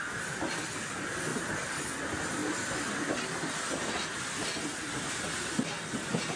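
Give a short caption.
Talyllyn Railway narrow-gauge steam train running along the track, heard from an open carriage window.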